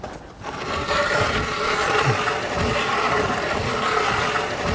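Hand-cranked ice auger drilling into thick river ice, its blades grinding and scraping steadily as it is turned. The grinding starts about a second in.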